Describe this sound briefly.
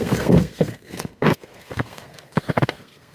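Comic books being handled and their pages leafed through: paper rustling and crinkling in bursts.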